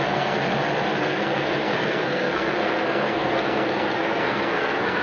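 Several racing superbikes running hard past the spectator bank. Their engines blend into a steady drone, with tones sliding slowly up and down as the bikes brake and accelerate through the bend.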